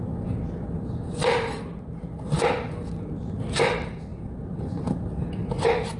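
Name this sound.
knife chopping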